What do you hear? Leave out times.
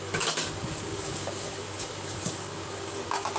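Stainless steel mixer-grinder jars and lids clinking and knocking as they are handled and unwrapped from plastic bags.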